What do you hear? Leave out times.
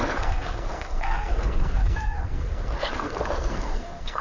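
Wind rumbling on the microphone, with several bursts of water splashing and sloshing.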